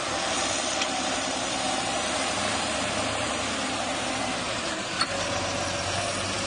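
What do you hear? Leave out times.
John Deere 7530 Premium tractor's six-cylinder diesel engine running steadily under load as it pulls a field cultivator through the soil.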